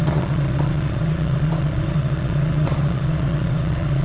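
Small engine of a ride-on golf-course bunker machine running at a steady speed, an even lawnmower-like drone.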